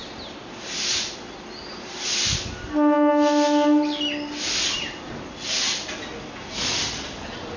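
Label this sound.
electric train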